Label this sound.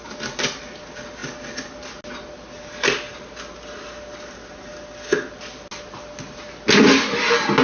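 air fryer drawer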